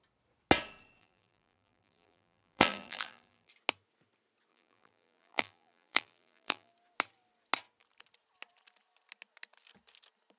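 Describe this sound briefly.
An irregular series of sharp knocks and clinks.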